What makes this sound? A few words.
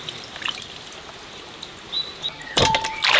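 water splashing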